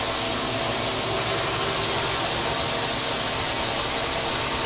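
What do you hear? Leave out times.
Multirotor drone's electric motors and propellers whining steadily with a high-pitched hum.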